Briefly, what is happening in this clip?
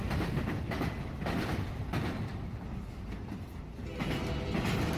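Freight train rolling slowly through a double diamond crossing, its steel wheels clattering and banging over the diamond's rail gaps.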